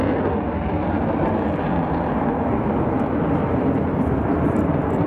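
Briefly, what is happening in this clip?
Mitsubishi F-2 fighter flying past with its single F110 turbofan jet engine running.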